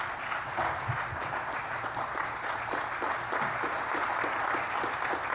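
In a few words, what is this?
applause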